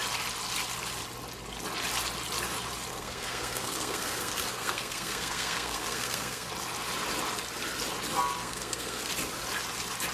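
Ramen noodles sizzling in a hot wok as they are stir-fried with chopsticks: a steady frying hiss with a few light clicks of the chopsticks against the pan.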